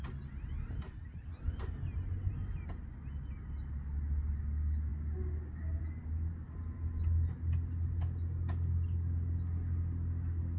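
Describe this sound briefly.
A bumblebee buzzing close by among the cornflowers.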